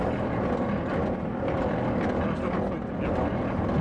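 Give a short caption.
Hand-operated rail draisine rolling along the track: steel wheels rumbling steadily on the rails, with scattered clicks and clatter.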